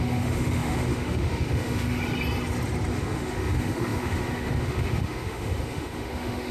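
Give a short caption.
A diesel-powered passenger train standing at the platform with its engines running steadily: a low drone with a steady hum over it.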